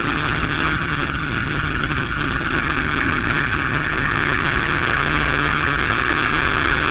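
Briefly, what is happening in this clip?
V8 engine of a WISSOTA dirt modified race car heard from on board while lapping the track.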